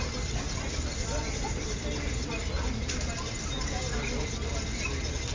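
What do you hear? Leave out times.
Small yellow plastic exercise wheel spinning steadily under a mouse running fast, over a steady low hum and faint voices in the background.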